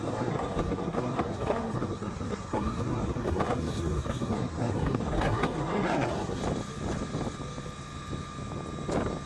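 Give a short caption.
Fire engine's engine and pump running steadily at raised revs, pumping water to the hose line, with a steady whine above the running noise.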